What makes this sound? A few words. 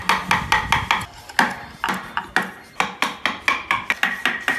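mallet and chisel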